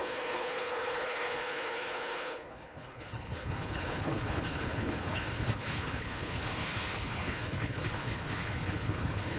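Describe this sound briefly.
CSX diesel freight locomotive sounding its air horn in four long blasts over the engine's rumble as it approaches and passes.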